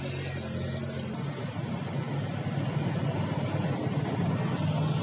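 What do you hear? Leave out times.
Motor traffic passing on a rain-soaked road. Early on there is a steady engine hum.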